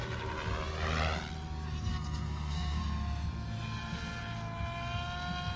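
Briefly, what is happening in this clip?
SAB Kraken 580 electric RC helicopter flying and manoeuvring overhead. The whine of its motor and rotors sweeps up and down in pitch again and again as it swoops and passes.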